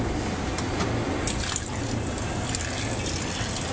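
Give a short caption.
Water draining out of an IPL hair-removal machine's cooling-water system, running and splashing steadily.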